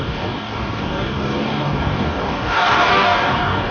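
Steady street traffic noise. Near three seconds in it swells, with a steady pitched tone lasting under a second.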